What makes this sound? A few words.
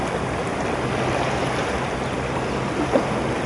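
water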